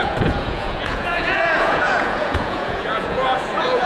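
Dull thuds of padded blows landing in a kickboxing bout, boxing gloves and shin guards striking, a few times with the sharpest about a second in, while spectators shout over the murmur of the hall.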